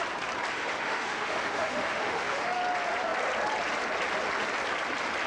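Theatre audience applauding steadily for a completed acrobatic trick.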